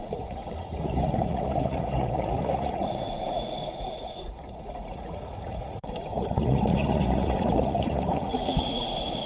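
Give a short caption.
Scuba breathing heard underwater through a regulator.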